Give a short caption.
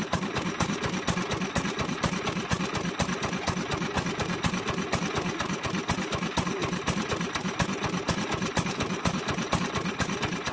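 A BEST single-cylinder stationary kerosene engine (Sekiya Nōki, Matsuyama) running steadily, firing in a quick, even rhythm.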